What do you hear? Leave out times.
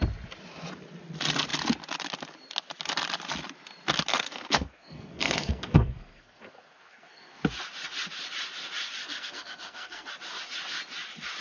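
Gear being packed into the back of a car: a run of sharp knocks and thuds as items are shifted on the wooden platform and drawer.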